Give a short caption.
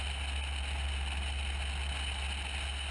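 Single-engine light airplane in steady cruise: a continuous low engine drone mixed with loud wind noise rushing over a camera mounted outside the aircraft.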